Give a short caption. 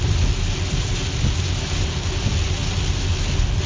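Heavy rain on a Tesla and its tyres hissing through water on a soaked highway at about 60 mph, heard inside the cabin: a steady rushing noise over a deep rumble.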